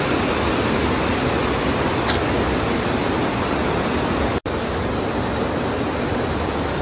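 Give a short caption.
Steady rushing of a valley stream, an even hiss with no changes except two instants where the sound drops out completely.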